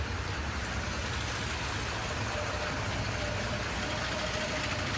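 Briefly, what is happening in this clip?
Street traffic noise: motor vehicle engines running with a steady low rumble.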